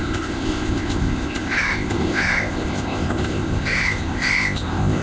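A crow cawing four times, in two pairs about two seconds apart, over a low steady engine hum from the SUV idling forward.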